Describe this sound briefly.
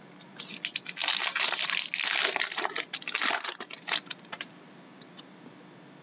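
Stack of hockey trading cards being shuffled and flipped through in the hands.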